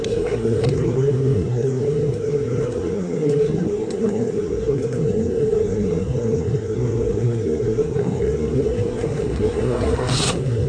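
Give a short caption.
Stick (SMAW) welding arc on thin-walled galvanized pipe under a steady hum.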